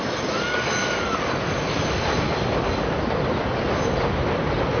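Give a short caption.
New York City subway train crossing a steel elevated viaduct.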